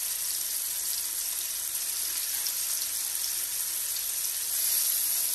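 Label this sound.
frying meat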